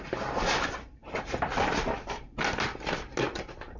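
Paper rustling and crinkling as a large printed pattern sheet is folded and put into an envelope, in a series of uneven rustles with a few sharper crackles.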